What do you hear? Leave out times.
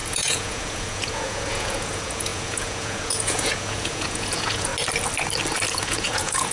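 A person chewing food, with a metal fork now and then clicking and scraping sharply against a china plate.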